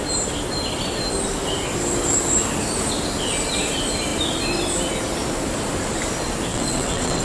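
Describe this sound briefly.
Forest ambience: many small birds chirping and calling continually, over a steady high-pitched insect drone and a constant hiss of background noise.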